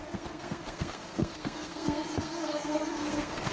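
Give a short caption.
A mosquito swarm buzzing in a steady hum, with irregular light knocks throughout.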